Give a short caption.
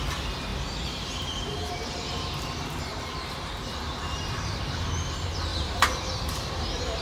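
City neighbourhood ambience: a steady low traffic rumble.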